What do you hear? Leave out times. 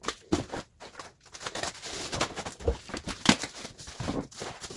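A razor knife cutting through cardboard in irregular scraping strokes, with brief pauses. Cardboard offcuts are handled and pulled away.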